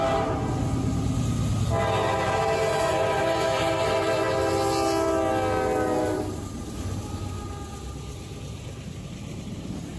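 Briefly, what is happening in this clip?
Diesel freight locomotive's chime air horn sounding the grade-crossing signal: two long blasts, a short one and a final long one. Under it, the rumble of a fast-approaching empty coal train grows louder and carries on after the horn stops.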